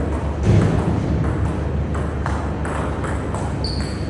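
Table tennis rally: the ball clicking sharply off bats and table in quick alternation, about three hits a second, with a short high squeak about four seconds in.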